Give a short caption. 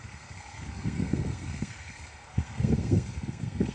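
Eicher 485 tractor's 45 hp diesel engine running steadily while pulling a seed drill across a field, sowing moong beans. Irregular gusts of wind buffet the microphone and are louder than the engine.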